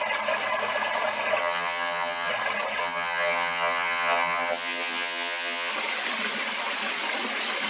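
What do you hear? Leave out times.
Shallow mountain stream running over stones into a pool, a steady rush of water.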